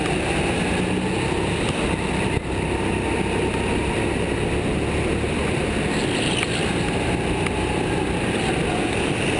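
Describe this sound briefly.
Go-kart engine running hard, heard from onboard the kart, its pitch rising and falling again and again as the kart speeds up and slows down around the track.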